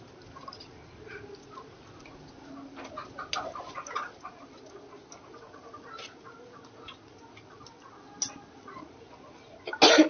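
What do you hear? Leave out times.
Khaja pastries deep-frying gently in oil in a steel kadai, a faint steady sizzle at medium heat. A steel spoon clinks against the pan now and then.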